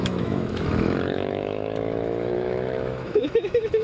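50cc two-stroke moped engine running at raised revs: the pitch climbs at first, holds steady, then drops off about three seconds in.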